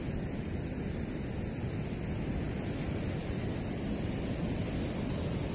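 Steady low rushing noise with no rise and fall.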